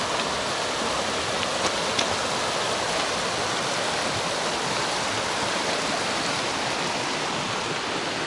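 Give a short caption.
Steady rush of water.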